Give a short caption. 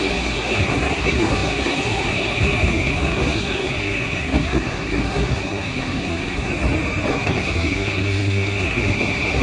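JR E235-1000 series electric train rolling slowly past: steady running noise of wheels and traction equipment.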